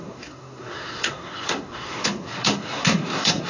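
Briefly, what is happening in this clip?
Small magnetic balls clicking and snapping together as bars of balls are set down and joined: several runs of rapid sharp clicks with quieter pauses between them, over a faint steady low hum.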